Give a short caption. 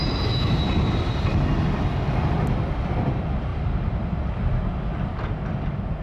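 Freight train of container wagons behind an EF510 electric locomotive rolling past on the rails: a loud, steady rumble of wheels on track with thin, high wheel squeals now and then.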